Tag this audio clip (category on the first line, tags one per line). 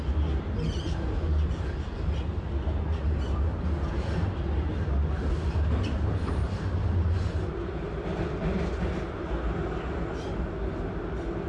Soundscapes > Urban
ambience
transit
subway
toronto
ttc